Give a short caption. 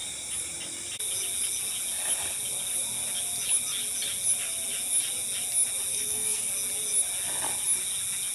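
Night insects, crickets, chirring without a break in several high, steady, pulsing bands. A few sharp cracks and clicks stand out against them.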